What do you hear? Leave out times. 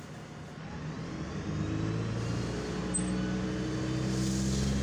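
MAZ-105 articulated city bus's diesel engine idling steadily, heard from inside the bus.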